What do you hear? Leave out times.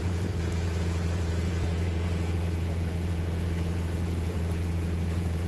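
A river boat's engine running at a steady low hum while under way, over an even hiss of water moving along the hull.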